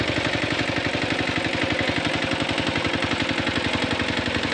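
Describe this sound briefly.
Small engine of a Quick Capung Metal two-wheel hand tractor running steadily under load as it drags a harrow through a flooded rice paddy.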